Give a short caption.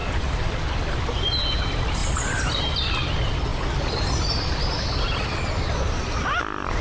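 Pond-side wildlife sounds: small birds chirping and twittering throughout.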